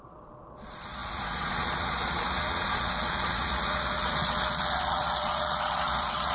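HO scale Auscision Tangara model train running past on its track: a steady rushing hiss of wheels and drive that starts suddenly about half a second in, grows louder as the train passes closest, and cuts off suddenly near the end.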